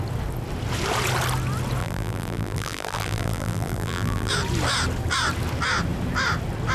Vancouver, BC, Canada - Seawall - Second Beach